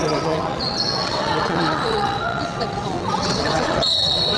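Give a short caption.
Basketball bouncing on a hardwood court.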